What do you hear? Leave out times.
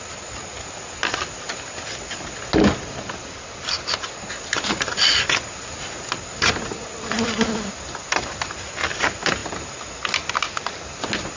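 Bamboo poles and woven bamboo panels being handled and fitted: scattered light taps, clicks and scrapes.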